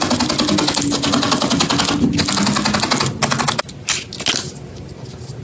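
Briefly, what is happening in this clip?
Felting needle stabbing rapidly and repeatedly through wool into a foam pad: a fast run of crisp pokes broken by short pauses.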